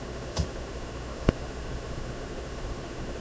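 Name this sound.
computer mouse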